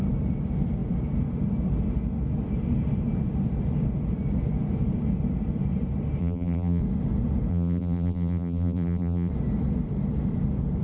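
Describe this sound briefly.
Shinkansen bullet train running at high speed, heard from inside the passenger cabin: a steady, unbroken low rumble.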